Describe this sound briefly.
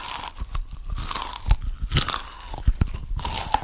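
Close-miked eating of a cake shaped like a wooden hairbrush: biting and chewing, heard as irregular sharp crackles and mouth sounds.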